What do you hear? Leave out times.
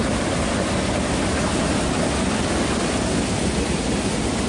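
Mountain stream swollen into a flood by heavy typhoon rain, white water pouring over rocks in a steady, loud rush.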